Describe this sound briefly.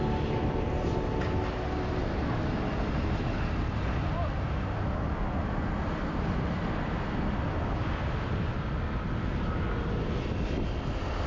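Steady rumbling noise of a moving vehicle, road and wind noise with heavy low end, with faint voices underneath.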